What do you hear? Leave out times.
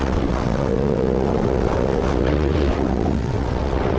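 Wind buffeting the microphone of a skydiver's body-worn camera during the descent, a dense rumbling rush with a few brief dips in the noise.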